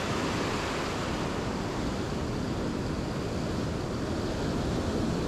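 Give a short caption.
Ocean surf washing and breaking onto a sandy beach, a steady rushing noise, with wind on the microphone.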